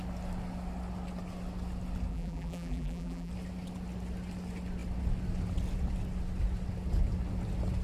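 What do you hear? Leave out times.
Wind buffeting the microphone and sea water washing against shoreline rocks, over a steady low hum.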